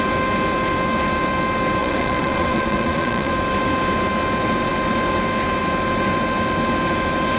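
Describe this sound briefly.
Large cruise ferry's engines and machinery giving a steady drone, with a constant whine of several steady tones on top, as the ship pulls away from its berth.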